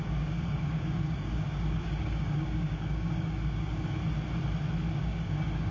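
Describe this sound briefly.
Piper PA-25-235 Pawnee's Lycoming O-540 six-cylinder engine and propeller running steadily in flight, a constant unchanging drone heard from inside the cockpit.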